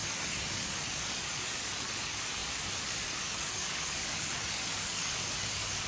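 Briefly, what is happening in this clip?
Heavy rain pouring down in a steady, even hiss.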